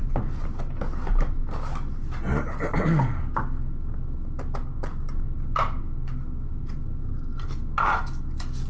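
Hands unwrapping and opening a sealed trading-card box: plastic wrap and cardboard rustling and scraping, with a longer scrape about two and a half seconds in and a few sharp clicks and knocks later as the box and its plastic insert are handled.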